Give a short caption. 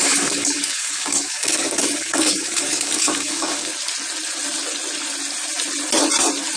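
Crab curry sizzling in an aluminium pot on a gas stove.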